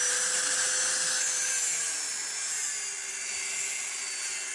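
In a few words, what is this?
power tool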